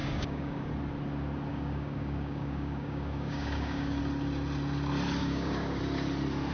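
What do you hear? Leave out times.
A chainsaw revs up loudly.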